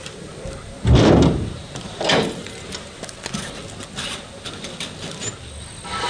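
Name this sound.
door lock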